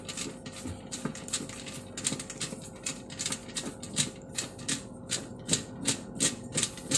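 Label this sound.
screwdriver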